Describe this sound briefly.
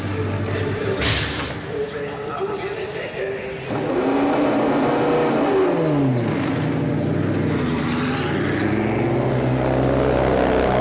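Race car engines running at speed on the circuit.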